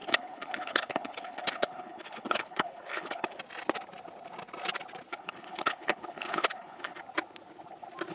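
Irregular small clicks and taps of a hand tool working the screws of a subwoofer's metal amplifier back plate as it is taken off, over a faint steady hum.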